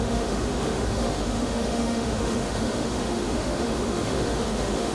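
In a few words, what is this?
jet engine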